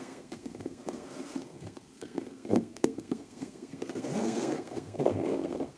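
Zipper on a DJI Mini 2 Fly More fabric shoulder bag being pulled open in two drawn-out strokes, starting about four seconds in. A few light taps and knocks from handling the bag come about two and a half seconds in.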